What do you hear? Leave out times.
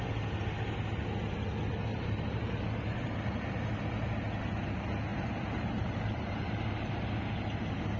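Tractor-mounted Balkar B-525 harvester running steadily as it cuts and threshes standing rice: the Mahindra tractor's diesel engine gives an even low hum over the noise of the harvesting machinery.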